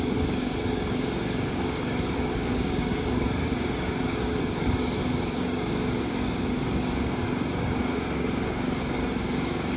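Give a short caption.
Engines running in a steady, unbroken drone with a constant low hum.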